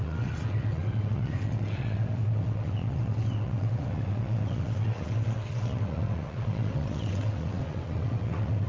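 Steady low mechanical hum, like an engine or traffic, with faint short high chirps every second or two.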